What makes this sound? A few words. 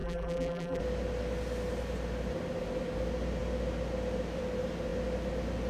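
boat engine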